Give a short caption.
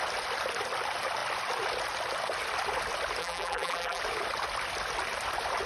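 Shallow stream running over small stones and pebbles: a steady, even rush and babble of water with no breaks.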